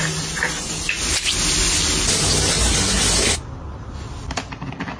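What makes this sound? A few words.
running water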